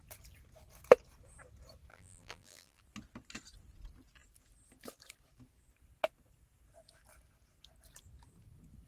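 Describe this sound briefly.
Handling sounds of preparing fish and vegetables.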